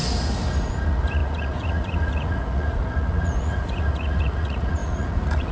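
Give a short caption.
Low steady rumble of a CSX diesel locomotive running close by.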